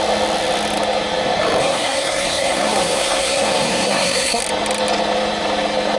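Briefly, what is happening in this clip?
Underwater sound around a pod of bottlenose dolphins: a steady hiss and a low hum.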